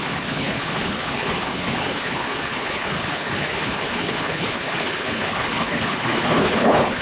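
Interior running noise of a Sydney Trains K-set electric multiple unit under way: a steady rushing noise with a faint steady tone. A brief louder noise comes near the end.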